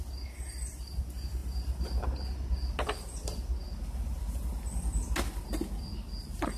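An insect chirping faintly and steadily, a short high pulse about three times a second, with a few sharp clicks over it, the loudest about two-thirds of the way in.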